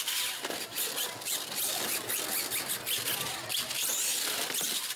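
Radio-controlled monster truck running on loose gravel: tyres crunching and scattering stones, with a hiss and many quick knocks and clatters.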